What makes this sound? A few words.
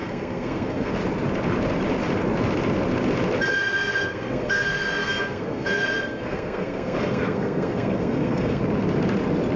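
streetcar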